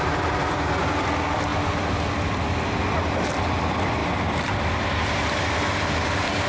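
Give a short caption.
Parade vehicles' engines running steadily, a fire engine and a pickup towing a float among them.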